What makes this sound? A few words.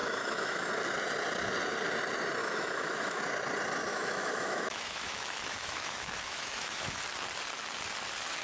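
rain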